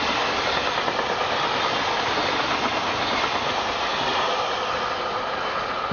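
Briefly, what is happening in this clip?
EF200 electric locomotive hauling a long container freight train past.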